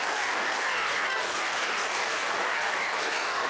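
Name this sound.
applause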